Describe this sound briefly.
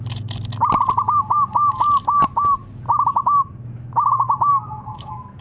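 Zebra dove (perkutut) singing.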